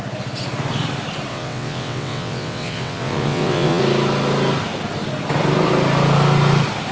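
A small engine running steadily. It grows louder twice in the second half, its pitch stepping up around the last loud stretch.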